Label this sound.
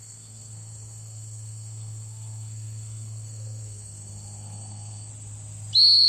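dog whistle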